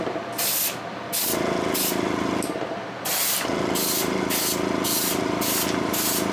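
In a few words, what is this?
airbrush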